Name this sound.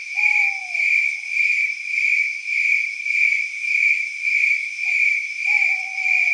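cricket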